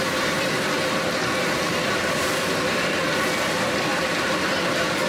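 Steady roaring hiss of the open fire under a large wok of greens cooking in liquid, with faint voices in the background.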